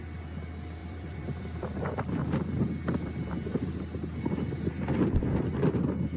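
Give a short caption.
Oshkosh Striker ARFF crash truck running with its Snozzle boom hydraulics, retracting the high-reach turret back toward its bed: a steady low hum under gusty wind noise on the microphone.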